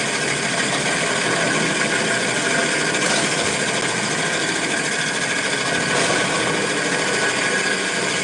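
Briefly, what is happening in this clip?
Walk-behind floor grinding machine running steadily as it works a floor.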